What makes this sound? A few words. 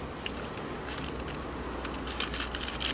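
paper bag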